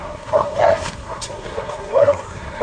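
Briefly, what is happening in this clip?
A dog whining and yipping: a few short, faint high-pitched cries.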